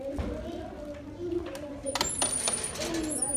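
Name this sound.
exercise wheel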